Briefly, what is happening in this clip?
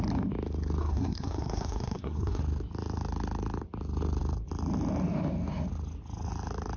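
Domestic cat purring close to the microphone.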